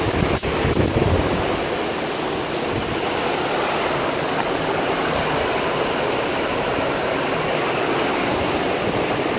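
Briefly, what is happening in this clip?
Steady rush of the open sea along a cruise ship under way, mixed with wind, which buffets the microphone in low gusts a few times.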